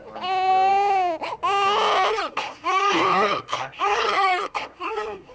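Newborn baby crying loudly right at the microphone: four long wails in quick succession, then shorter cries near the end.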